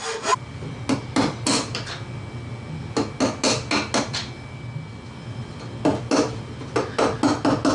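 Wood chisel cutting out waste from a mortise in a hardwood plane body: short, crisp cutting strokes, a few a second, in three runs with pauses between.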